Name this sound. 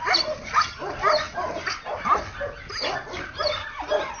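dog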